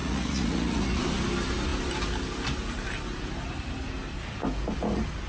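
Steady low rumble of road traffic, with a few light clinks about four and a half seconds in as milk is poured from a plastic measuring jug over ice in a plastic cup.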